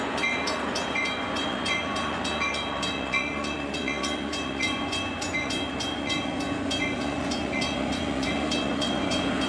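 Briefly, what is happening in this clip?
Shore Line East passenger coaches rolling past at a grade crossing: steady rail rumble with regular clacking of the wheels over the rails.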